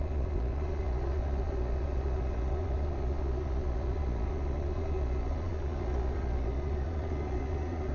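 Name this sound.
machine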